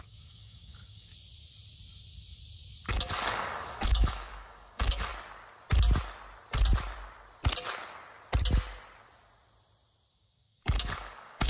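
A Winchester Wildcat .22 LR semi-automatic rimfire rifle being fired repeatedly, each sharp crack trailing off in echo. There are two quick cracks at the very start, then seven shots at about one a second, and after a pause two more near the end.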